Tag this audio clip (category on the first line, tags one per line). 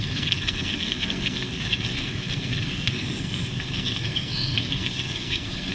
Soundscapes > Nature
nature
natural-soundscape
weather-data
Dendrophone
soundscape
sound-installation
phenological-recording
alice-holt-forest
artistic-intervention
raspberry-pi
modified-soundscape
field-recording
data-to-sound